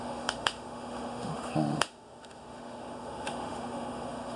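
A few small, sharp clicks and taps from a makeup palette's packaging being handled as it is worked open, the loudest about two seconds in, over a faint steady hum.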